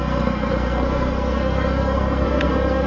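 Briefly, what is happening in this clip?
Small motorbike engine running steadily while riding at a low speed, an even low hum with no change in pitch.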